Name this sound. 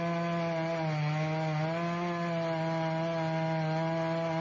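chainsaw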